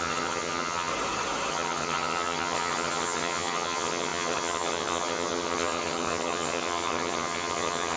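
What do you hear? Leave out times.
Handheld electric blower running steadily, a constant rush of air, aimed at the thick ice on a split-type air conditioner's evaporator coil to melt it.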